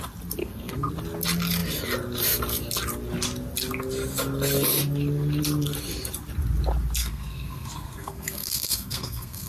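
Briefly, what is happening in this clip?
Close-up chewing and crunching of fresh lettuce-leaf wraps, with many small crisp crunches throughout.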